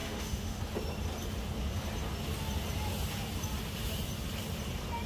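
Electric bumper cars running around the ride's floor: a continuous rolling rumble of wheels and drive motors, with a steady low hum underneath.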